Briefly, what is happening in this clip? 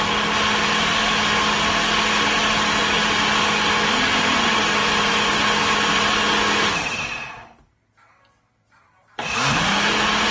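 Nutri Ninja blender running steadily at one constant motor pitch, blending a smoothie.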